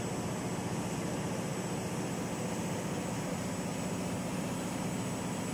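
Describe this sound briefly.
Freshly overhauled Cummins KTA50 V16 diesel generator engine running steadily: a deep, even drone with a low hum.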